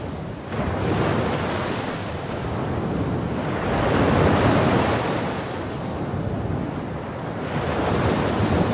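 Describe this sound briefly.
Ocean surf: waves washing in and drawing back.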